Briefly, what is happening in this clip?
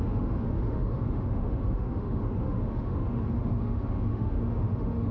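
Steady road and engine noise inside a moving car's cabin, deep and even throughout.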